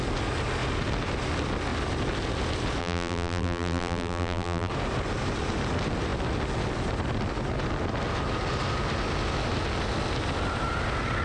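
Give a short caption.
Go-kart engine running at racing speed under heavy wind buffeting on the microphone, the engine pitch rising and falling with the throttle through corners, with other karts running close behind.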